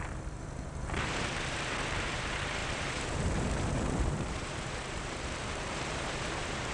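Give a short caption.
Ultralight aircraft engine and propeller running steadily in flight, with wind rushing over the microphone that swells and eases several times.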